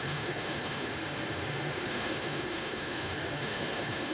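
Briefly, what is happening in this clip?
Compressed-air hiss of a gravity-feed spray gun coating a steel wheel.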